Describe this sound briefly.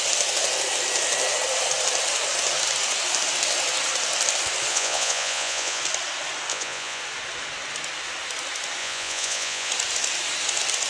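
N-gauge model trains, E351 series and E233 series, running on plastic track: a steady rushing rattle of wheels and motors.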